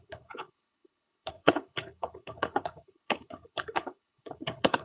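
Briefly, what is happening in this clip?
Typing on a computer keyboard.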